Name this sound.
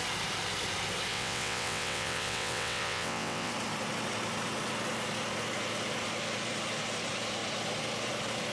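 tractor engine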